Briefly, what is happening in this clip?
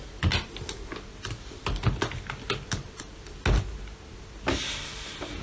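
Typing on a computer keyboard: irregular keystrokes in short runs with pauses between.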